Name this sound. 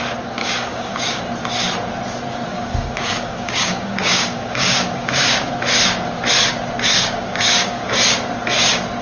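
card scraping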